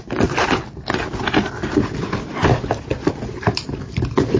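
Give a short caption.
Black plastic wrapping and packing tape being torn and crumpled by hand off a cardboard parcel.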